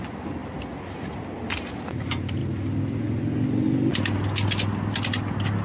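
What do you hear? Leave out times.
Ratchet strap being cranked tight.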